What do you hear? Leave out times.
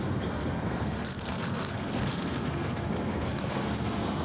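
Passenger bus in motion, heard from its open front doorway: a steady engine drone mixed with road and wind noise.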